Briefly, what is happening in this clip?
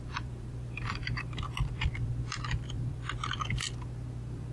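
Computer keyboard typing.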